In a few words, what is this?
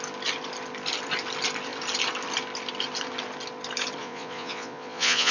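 plastic bag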